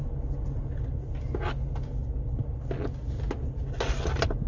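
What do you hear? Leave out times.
Cables and wiring connectors being handled and tucked into the opened dashboard: scattered clicks and rubs.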